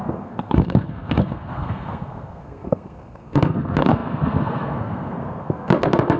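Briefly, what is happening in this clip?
Aerial fireworks shells launching and bursting: many sharp bangs in quick clusters, with a low rumble carrying on between them.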